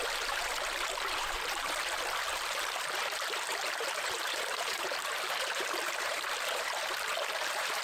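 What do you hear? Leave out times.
Shallow stream running over and around rocks: a steady, even rush of water.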